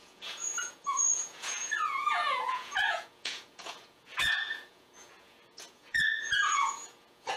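Pet dogs whining and yipping: high, falling whining cries broken by several short, sharp yips.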